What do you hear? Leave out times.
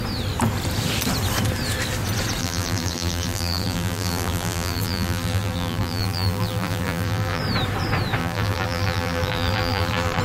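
Small birds chirping and trilling again and again over a faint, steady low rumble and hum from a distant passing electric train.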